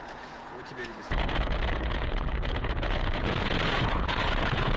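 Car driving, heard from inside the cabin through a dashcam microphone: a quieter stretch of cabin sound, then about a second in an abrupt switch to a loud, steady low rumble of engine and road noise.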